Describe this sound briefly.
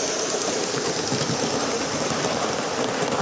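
Gauge 1 live-steam locomotive running past with its train of coaches.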